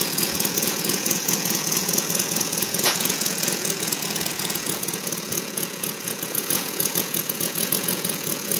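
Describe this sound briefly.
Saito FG-60R3 three-cylinder four-stroke radial engine on an RC Bearcat model running at low throttle.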